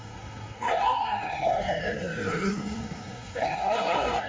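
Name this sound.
fire truck siren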